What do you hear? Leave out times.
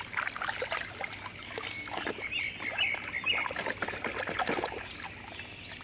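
Muddy water and wet mud splashing and squelching in irregular bursts as a plastic toy truck is pushed by hand through a mud puddle.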